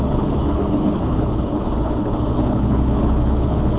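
Mercedes-Benz Citaro city bus's rear-mounted engine idling steadily while the bus stands still.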